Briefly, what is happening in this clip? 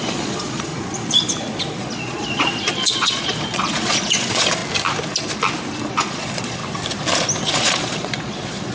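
Leaves and branches rustling, crackling and snapping as long-tailed macaques climb through a tree canopy, in many short irregular clicks.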